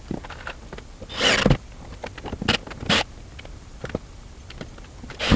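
Short scraping and rustling noises from electrical wires being worked into an open metal electrical box, with a few separate strokes. The loudest stroke comes about one and a half seconds in and another comes near the end, each with a sharp click.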